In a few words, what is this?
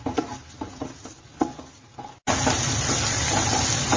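frying onion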